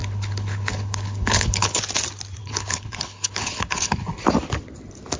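A fox's footsteps crunching and rustling in dry bedding right next to the microphone, with irregular sharp knocks and scrapes as it noses at the phone. A low steady hum dies away about one and a half seconds in.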